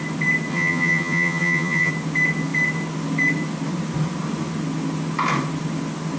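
Microwave oven keypad beeping as its buttons are pressed: about ten short high beeps at an uneven pace, then a single sharp click a couple of seconds later, over a steady low hum.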